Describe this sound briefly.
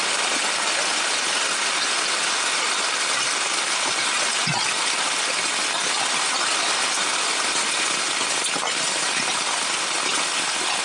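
Heavy rain falling: a steady, dense hiss.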